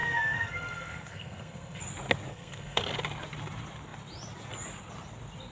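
A rooster crows once at the start, a call of about a second and a half. A sharp tap and a brief rustle follow a couple of seconds later.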